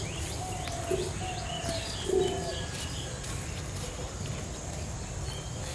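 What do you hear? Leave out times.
Birds calling.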